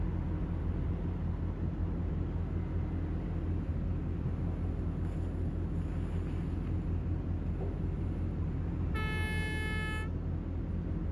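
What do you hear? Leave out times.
Heavy diesel engines of a Cat 6020 hydraulic mining shovel and a haul truck running in a steady low drone while coal is loaded.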